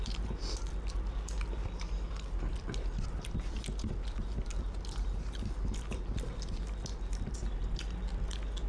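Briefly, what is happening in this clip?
Close-miked chewing and biting of two people eating chilli chicken momos in gravy with their fingers: many small, sharp mouth clicks scattered irregularly, over a steady low hum.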